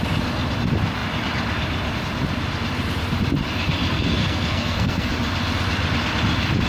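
Union Pacific GE C44AC-CTE diesel locomotives working under load as they lead a heavy train of center-flow hoppers. A steady low engine rumble with a few sharp low thumps.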